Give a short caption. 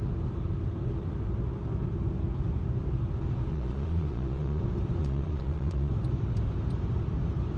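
Steady low rumble of tyres and engine heard from inside a car's cabin while driving on a motorway.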